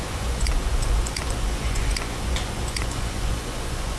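Computer mouse clicking four times, about one click every 0.8 seconds, over a steady low hum.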